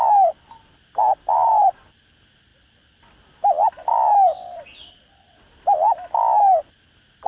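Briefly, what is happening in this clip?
Spotted dove giving its excited 'thúc gù' cooing.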